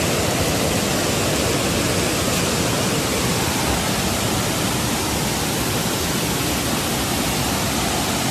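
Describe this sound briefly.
Steady, even rushing noise with no pitch or rhythm.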